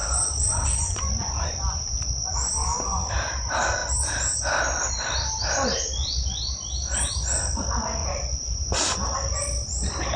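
Forest insects holding one steady high-pitched drone, with runs of short, quick high chirps from birds or insects over it, and a low, quiet voice in between. A single sharp click comes about nine seconds in.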